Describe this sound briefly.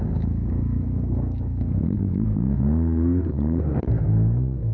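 Arctic Cat M1100 Turbo snowmobile's turbocharged four-stroke engine, fitted with a custom aftermarket exhaust, under way with wind rush on the helmet microphone.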